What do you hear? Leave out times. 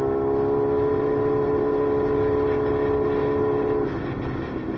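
Motorcycle engine running at a steady cruising speed, heard from the rider's own bike with wind noise rushing over the microphone.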